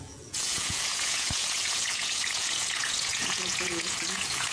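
Sliced onions hitting hot ghee in a metal kadai: a loud frying sizzle starts suddenly less than half a second in and keeps up steadily as the onions begin to fry.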